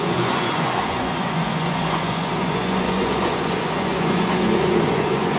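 Light, scattered keystrokes on a computer keyboard, starting about one and a half seconds in, over a steady faint hiss.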